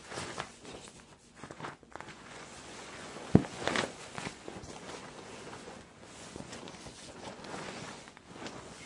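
Fabric of a UGQ Bandit quilt and a sleeping pad rustling and shuffling as a person climbs into the quilt and settles onto the pad, with one sharp thump about three seconds in.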